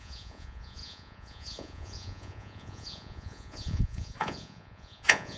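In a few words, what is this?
bird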